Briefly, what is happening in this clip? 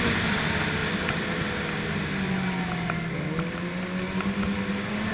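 Snowmobile engine running under way.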